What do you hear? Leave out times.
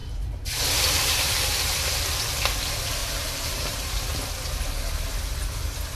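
Ground onion, tomato, ginger and garlic paste hitting hot oil in a kadai.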